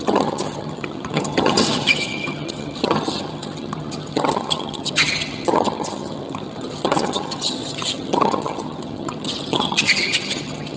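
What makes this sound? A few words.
tennis racket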